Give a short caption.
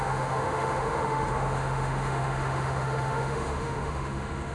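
Wacker Neuson remote-controlled trench roller's diesel engine running steadily as the roller drives over loose gravel.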